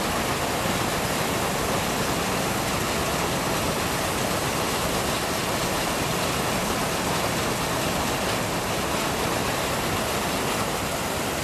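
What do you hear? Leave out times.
Threshing machine running steadily under load as sheaves of grain are fed into it, belt-driven from a steam traction engine. A loud, even mechanical noise with no distinct beat.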